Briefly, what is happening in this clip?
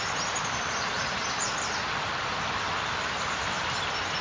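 Outdoor ambience: a steady rushing background noise, with faint bird chirps now and then, clustered around a few moments.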